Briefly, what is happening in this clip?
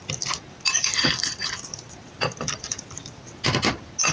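A metal spoon stirring coconut milk in a pot, clinking and scraping against the pot's sides.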